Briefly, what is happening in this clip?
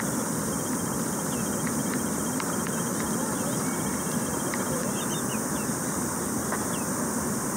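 Outdoor ambience: a steady high-pitched insect drone with scattered short chirps and ticks, over a low wash of wind noise.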